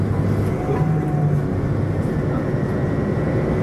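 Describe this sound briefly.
City bus running heard from inside, its engine and drivetrain rumbling with a whine whose pitch glides down and back up as the bus slows and pulls away again.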